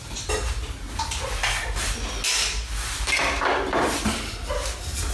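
Scattered knocks and clatter of hand work on fittings in a bare room, over a low steady rumble. The loudest knock comes about two seconds in, with a few more shortly after.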